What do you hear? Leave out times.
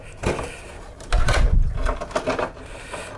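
An ISA drive-controller card being worked out of its slot in a metal PC case, its ribbon cables dragging: scraping and rustling.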